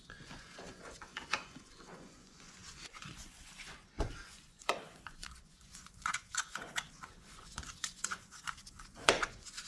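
Scattered light clicks and knocks of hand tools and small metal parts being worked on an ATV engine during disassembly, with a few sharper clicks around the middle and a quick run of clicks near the end.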